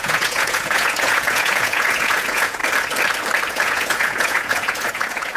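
Audience applauding: dense clapping from many hands that thins out and fades near the end.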